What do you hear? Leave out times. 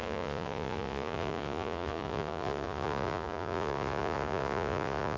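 Creek water rushing over a small rocky cascade.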